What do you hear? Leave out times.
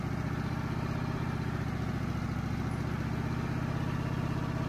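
Wood-Mizer LX150 sawmill's engine running steadily, driving the band blade through a red pine log, its pitch sagging slightly and recovering a few times.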